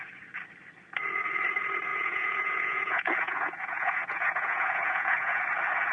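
Telephone line ringing from an old switching recording, played over a satellite phone call. About a second in, a ring tone comes in abruptly over heavy line hiss and stops with a click near three seconds in; the hiss carries on after it. This is the intercept trunk's ringtone starting up as the call heads to intercept.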